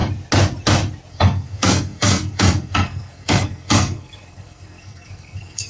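Hand hammer striking metal at the top end of a Toyota Passo steering rack clamped in a vise: about ten sharp blows, two or three a second, stopping about four seconds in.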